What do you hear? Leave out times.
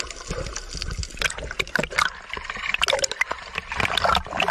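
Muffled underwater gurgling and rumble.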